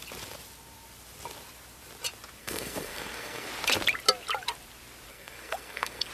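A metal pot dipped into a lake and filled: water sloshing, trickling and dripping, in a cluster of short splashes about two and a half to four and a half seconds in.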